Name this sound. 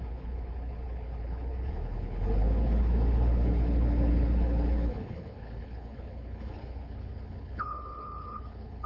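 telehandler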